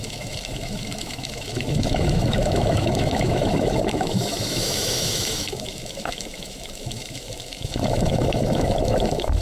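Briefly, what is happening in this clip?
Scuba diver breathing through a regulator underwater.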